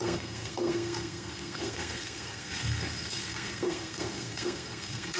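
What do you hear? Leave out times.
Steel slotted spatula scraping and knocking against an iron kadai while stirring onion-and-spice masala frying in oil, over a low sizzle.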